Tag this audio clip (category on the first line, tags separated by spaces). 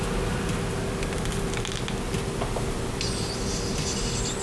Sound effects > Objects / House appliances
electric-kettle kettle steam boiling boil kitchen water